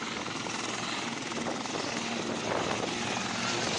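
A helicopter's rotor and turbine engine running loud at close range, a steady whirring chop that grows slightly louder over the few seconds.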